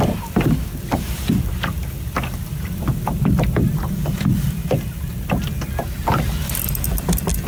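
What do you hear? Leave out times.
Scattered knocks and taps in a small boat.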